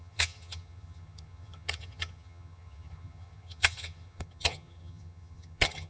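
About six sharp clicks and knocks, spaced irregularly, over a steady low rumble.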